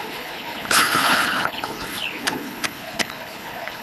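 Handling noise on the camera being zoomed: a short rustle about a second in, then four sharp clicks or knocks over the next two seconds.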